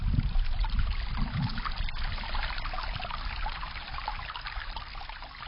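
Water trickling and running in a steady stream, a hiss of fine splashes that slowly grows quieter.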